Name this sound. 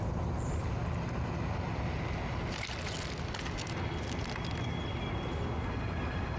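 ambient noise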